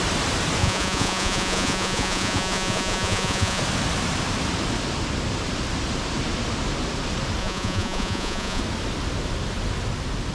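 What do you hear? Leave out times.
Waterfall.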